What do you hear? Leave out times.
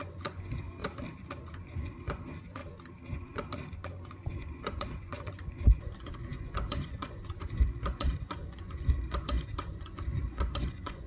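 Leather-stitching sewing machine running slowly.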